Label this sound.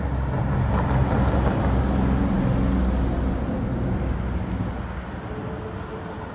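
truck engine brake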